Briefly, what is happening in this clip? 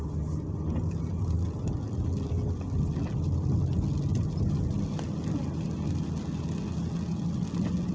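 Car driving on a rain-wet road, heard from inside the cabin: a steady low engine hum under the hiss of tyres on wet pavement, with scattered faint ticks.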